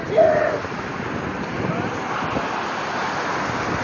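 Wind buffeting the microphone over steady surf noise on the beach, with a short, loud pitched cry about half a second in.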